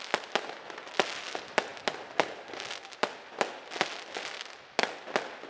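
Aerial fireworks display: a rapid series of sharp bangs, two or three a second, over a continuous crackle from bursting shells.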